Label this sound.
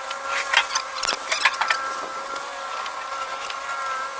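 insect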